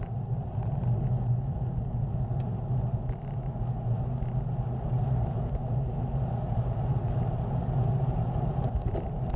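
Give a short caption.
Steady rushing wind and road rumble on the microphone of a moving bicycle.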